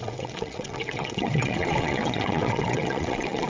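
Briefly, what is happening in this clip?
Scuba diver breathing underwater through a regulator: a short hiss on each inhale.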